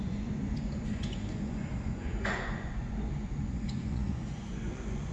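Steady low rumble with two short rasps, about two seconds in and near the end, from a socket ratchet on a long extension tightening the oil pan bolts.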